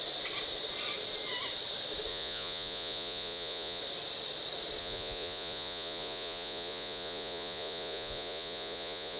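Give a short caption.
Steady high-pitched chorus of insects. A few short calls stand out above it.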